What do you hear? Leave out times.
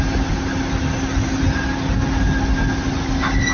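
Heavy diesel engines of mobile cranes running steadily, a constant low hum over a gusty rumble of wind on the microphone.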